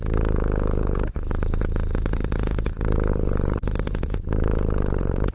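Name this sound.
cat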